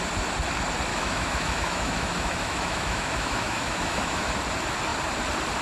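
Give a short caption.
Steady rush of a shallow, stony creek flowing over rocks, with a few light knocks.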